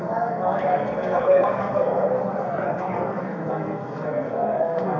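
Footsteps and gear jostling against a body-worn camera as its wearer walks briskly, with a steady murmur of other people's voices behind.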